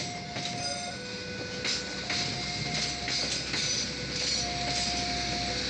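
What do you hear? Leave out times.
Argo Bromo Anggrek express passenger coaches passing a level crossing, the wheels clacking over rail joints.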